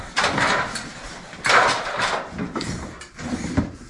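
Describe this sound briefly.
Electrical cable being pulled and fed through wooden basement framing: irregular rustling, scraping and knocking as the cable drags over joists and studs.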